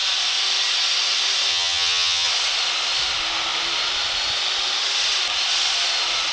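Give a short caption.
Portable table saw's motor spinning up with a rising whine and running loud and steady, its pitch dipping as an MDF panel is fed through the blade.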